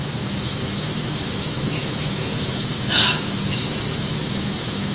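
Shower running in a small bathroom: a steady hiss of water, with a low steady hum beneath it and a brief higher sound about three seconds in.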